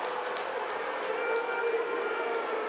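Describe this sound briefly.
Football crowd cheering a goal: a loud, steady roar of voices.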